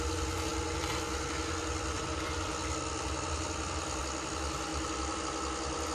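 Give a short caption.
Truck engine idling, steady, shifting pitch a few times.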